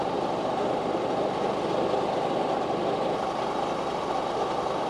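A vehicle engine idling steadily at the roadside, a constant running drone with no change in speed.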